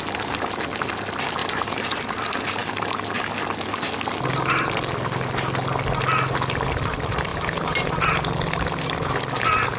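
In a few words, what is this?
fowl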